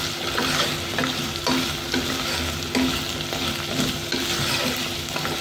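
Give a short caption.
Drumstick pieces, shallots and green chillies sizzling in hot coconut oil in a nonstick pot while a wooden spatula stirs and tosses them, with frequent light clicks and scrapes of the spatula against the pot.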